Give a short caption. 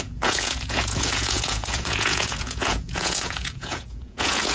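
Thick slushy slime packed with flat disc slushy beads, stretched and squeezed by hand: dense crunching and crackling with sharp bubble pops. It comes in spells broken by short pauses.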